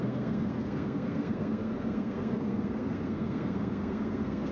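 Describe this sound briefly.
Single-engine propeller airplane's engine and propeller running at low power while taxiing, heard as a steady drone from inside the cockpit.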